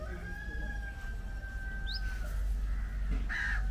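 A rooster crowing: one long held call of about two seconds that falls away at the end. A small bird's short rising chirps repeat, and a short harsh call comes near the end.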